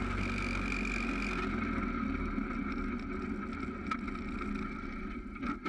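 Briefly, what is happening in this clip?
John Deere 314 garden tractor engine opening up to full throttle and running hard under load, with a steady high whine.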